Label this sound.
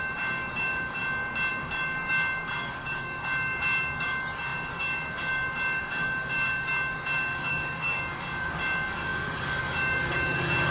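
crossing bell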